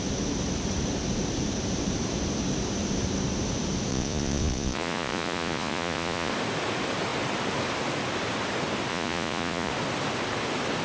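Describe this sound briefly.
Steady rush of falling and flowing water from a creek's cascades pouring into a rock pool.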